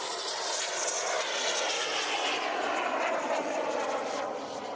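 Electric RC P-51 Mustang warbird in flight, its brushless motor and propeller giving a steady whine at full throttle, a little louder in the middle as the plane passes. On the stock 4S battery setup the model is underpowered.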